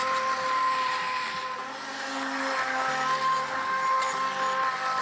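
Electric immersion blender running steadily in a pot of cooked wheat and lentils, pureeing them into a thick haleem paste: a continuous motor whine over the wet churning of the mixture.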